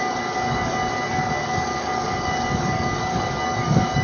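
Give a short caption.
Level-crossing warning bells ringing steadily while the barriers are down, with low rumbles of waiting and passing road traffic a couple of times.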